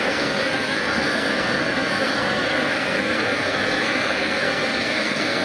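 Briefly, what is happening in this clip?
Gas blowtorch burning steadily with a loud, continuous rushing noise as it heats a pot of scrap lead battery grids.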